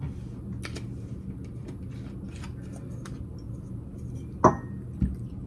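Eating at a table: faint scattered clicks of a utensil and food, then a sharp clink of a utensil against a dish that rings briefly about four seconds in, followed by a low thump, over a steady low hum.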